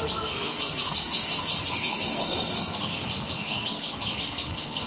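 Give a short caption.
Distant wild birds chirping and calling over a steady outdoor background hiss.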